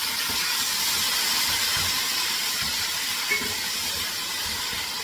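Water hitting hot oil and fried onions in a metal pot: a loud steady hiss of steam and sizzling that slowly fades. The spatula scrapes and knocks softly against the pot as it is stirred.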